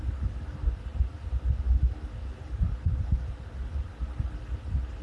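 Low rumbling background noise with irregular soft thuds and a faint steady hum underneath.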